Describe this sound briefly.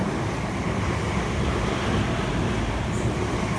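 Class 455 and Class 456 electric multiple units running together past the platform: a loud rumble of wheels on rail with a few sharp clicks and a faint steady motor whine.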